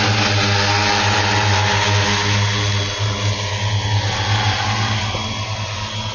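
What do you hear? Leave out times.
Multirotor agricultural spraying drone flying past, its rotors humming.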